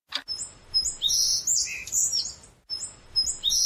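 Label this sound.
birds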